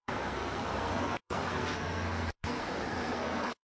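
Steady low engine rumble under a wide, even noise, broken by brief total dropouts about every second and a quarter.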